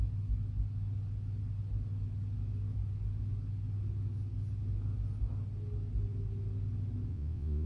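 A steady low hum, with a few soft low bumps near the start and faint wavering tones later on.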